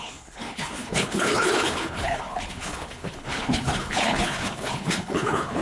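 A small dog panting, among scattered rustles and knocks.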